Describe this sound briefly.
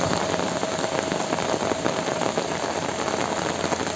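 Steady heavy rain falling.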